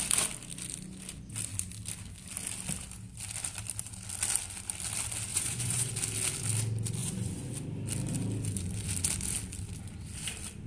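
Thin plastic bag crinkling and rustling irregularly as a hand rummages through it and handles the bundled cables inside.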